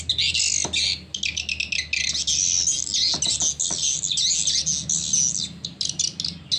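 Swiftlet lure call recording played back through two horn tweeters: a dense, unbroken stream of fast, high, overlapping chirps and twitters, with a low steady hum underneath. It is the kind of call sound used in swiftlet houses to draw the birds in.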